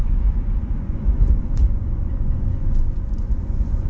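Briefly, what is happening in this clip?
Car driving on city roads, heard from inside the car: a steady low rumble of engine and tyre noise, with a few faint clicks.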